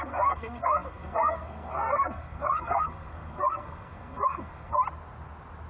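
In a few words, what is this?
dog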